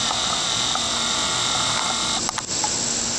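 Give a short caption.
Handling noise from a handheld camera.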